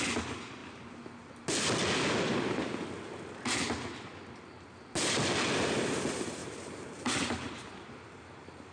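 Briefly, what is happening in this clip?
Black Cat 'Kingdom' 16-shot aerial firework cake firing its shells one at a time, about eight in all.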